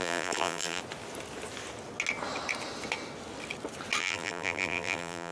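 Scattered metallic clicks, clinks and light rattles as a water-pump pressure switch and its wires are handled during rewiring.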